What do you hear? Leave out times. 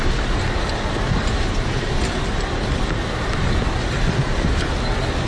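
Steady low rumble of a Pierce aerial ladder truck running its aerial hydraulics as the ladder raises, with wind noise on the microphone.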